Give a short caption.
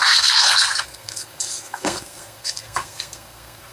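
Paper being handled and rubbed by hand.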